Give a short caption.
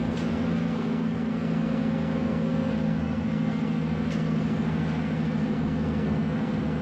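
Diesel engine of a Mercedes-Benz Citaro O530G articulated bus running steadily.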